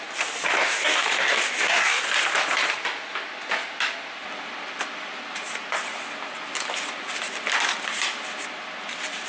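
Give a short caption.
Handling sounds while making tea.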